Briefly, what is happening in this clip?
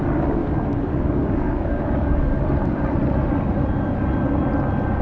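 A steady low outdoor rumble, even throughout, with no distinct events.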